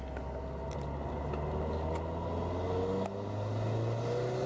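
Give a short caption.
A 2013 Subaru WRX STI's turbocharged 2.5-litre flat-four, breathing through a Milltek catback exhaust, heard from inside the cabin on the move. The engine pitch rises and falls several times through gear changes.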